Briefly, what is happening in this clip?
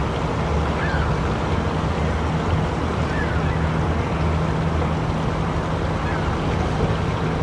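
Canada geese giving a few short, faint calls now and then, over a steady low hum and hiss.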